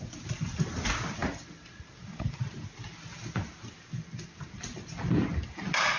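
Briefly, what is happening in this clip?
Broom head scraping and knocking across a tile floor while a small puppy pounces on it, with irregular small scrapes and clicks.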